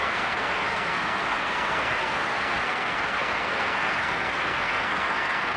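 Studio audience applauding steadily, a long round of applause greeting a cast member's entrance, heard on an old radio broadcast recording.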